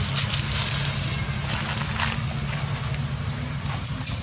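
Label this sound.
dry leaves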